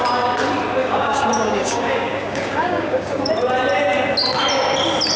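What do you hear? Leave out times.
A basketball being dribbled and bouncing on the court in a large sports hall, with short sharp knocks. Players and coaches shout and call out across the court throughout.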